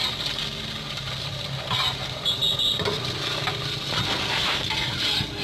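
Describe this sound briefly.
Metal spatula scraping and knocking against a nonstick wok while battered lotus fries in a little oil with a faint sizzle.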